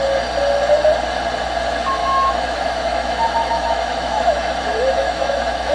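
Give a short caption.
Morse code (CW) signals on the 40-metre band heard through a Vectronics direct-conversion receiver kit, over steady band hiss.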